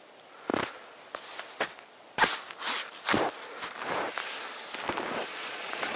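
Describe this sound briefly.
Wide wooden hunting skis creaking and crunching in cold snow with each stride: a series of sharp crunches.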